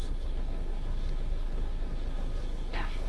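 Steady low rumble of a car idling, heard inside the stationary car's cabin.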